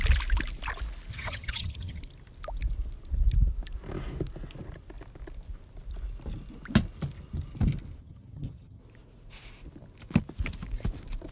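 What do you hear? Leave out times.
Water sloshing and splashing as a mesh landing net is swept through a lake and lifted out with a small fish in it, dripping.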